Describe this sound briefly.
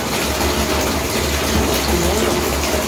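Water running in a steady rush, unbroken throughout.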